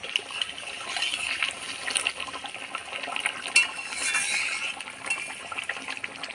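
Hilsa in mustard gravy bubbling and simmering in a pan, with a sharp clink about three and a half seconds in.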